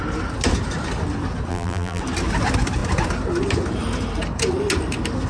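Domestic pigeons cooing, with a sharp click about half a second in and a couple more near the end.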